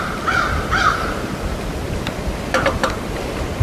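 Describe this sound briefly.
A bird calling.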